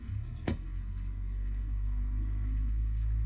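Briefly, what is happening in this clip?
Hand cutters being forced through a thick motor battery cable, with sharp snaps as the copper strands give way.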